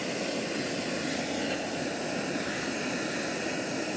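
Handheld gas torch burner running steadily at full flame, played on a block of smoking wood to set it alight.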